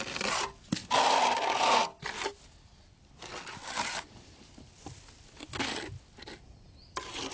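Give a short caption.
Steel plastering spatula and trowel scraping render: top-coat plaster is spread onto the facade and scraped off the blades in a series of irregular strokes.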